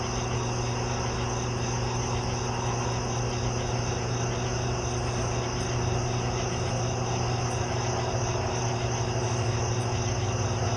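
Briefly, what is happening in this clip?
A steady chorus of night insects chirping in a fast, even pulse, over a low steady hum.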